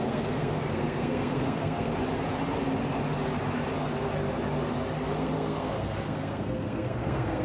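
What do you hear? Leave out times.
Dirt super late model race cars' V8 engines running hard around the track.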